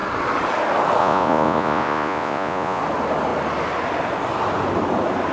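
Jet engines of a TAM twin-engine airliner running on the runway, heard as a broad rushing noise that swells about half a second in and eases slowly near the end.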